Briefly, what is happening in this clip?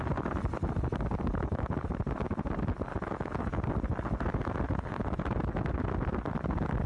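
A Suzuki vehicle driving, heard from inside the cabin.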